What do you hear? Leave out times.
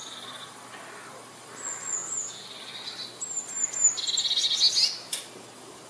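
Eurasian blue tit singing.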